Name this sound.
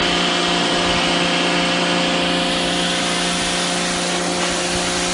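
pressure washer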